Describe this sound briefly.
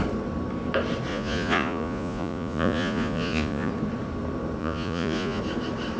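Kitchen knife cutting soft dough on a wooden butcher-block board: quiet scrapes of the blade and dough on the wood.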